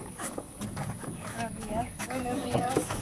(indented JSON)
{
  "title": "Angostura-San Sebastián, Magdalena, Colombia - Paso del caño",
  "date": "2022-04-29 10:38:00",
  "description": "Una chalupa empujada a remo conecta el corregimiento de El Horno con el de Angostura. El capitán trabaja todos los días de 5AM a 7PM.",
  "latitude": "9.30",
  "longitude": "-74.40",
  "altitude": "19",
  "timezone": "America/Bogota"
}